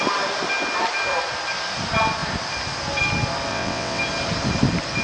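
Czech class 362 dual-system electric locomotive hauling an express passenger train, approaching slowly over the station's points with a low rumble and irregular low thumps. Thin high squeaky tones come and go above it.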